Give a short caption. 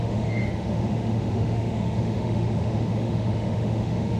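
Steady low hum inside a Queensland Rail NGR electric multiple unit car standing at a platform.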